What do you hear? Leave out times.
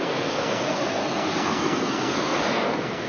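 Steady rush of Laxapana Falls' water pouring over the rock edge and crashing below.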